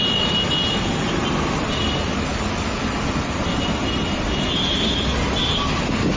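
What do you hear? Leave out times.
Vehicle horns sounding in congested traffic.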